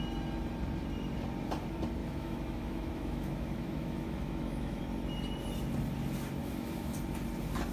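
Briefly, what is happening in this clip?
Inside a C651 MRT train car pulling slowly along the platform: a steady low hum of the train's motors and air-conditioning with a few faint ticks.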